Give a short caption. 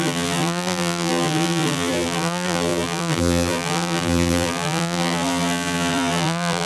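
Gas chainsaw cutting into a felled pine log, its engine pitch sagging again and again as the chain bites into the wood and picking back up between cuts.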